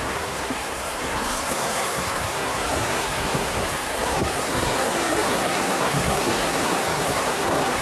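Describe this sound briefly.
Ocean surf, a steady wash of waves breaking on the shore that swells and eases gently, with light wind buffeting the microphone now and then.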